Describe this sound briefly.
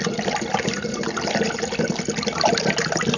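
Sugar syrup pouring in a steady stream through a strainer into a glass jug, splashing and foaming as the jug fills.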